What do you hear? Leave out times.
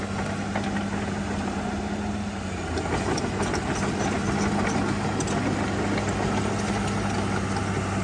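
Heavy diesel engine of earthmoving machinery running steadily.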